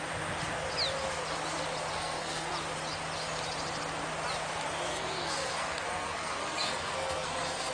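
Outdoor park ambience: a steady background hiss with a low hum, and a bird's short high chirps three times.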